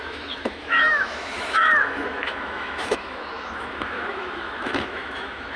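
Crows cawing: two loud caws about one and two seconds in, then a fainter caw near the end.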